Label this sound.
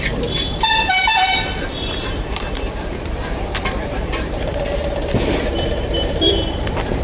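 vehicle horn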